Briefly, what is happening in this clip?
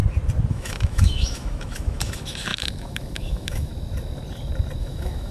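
Machete chopping at green wood: a handful of sharp cuts, spaced unevenly, over a low rumble.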